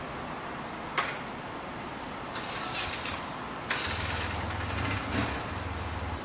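A motor vehicle's engine comes in with a sharp start about three and a half seconds in, runs low and steady for about two seconds, then drops away near the end, over steady outdoor background noise. A single short click comes about a second in.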